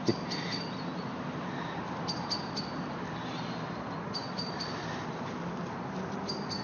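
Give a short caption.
A bird chirping.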